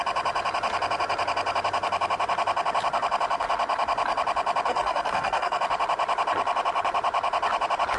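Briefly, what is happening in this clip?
Garden-railway model locomotive running along its track, heard from the wagon it is pulling.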